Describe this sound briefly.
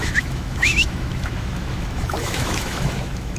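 Lake water lapping against an inflatable kayak's hull, over a steady low rumble of wind on the microphone.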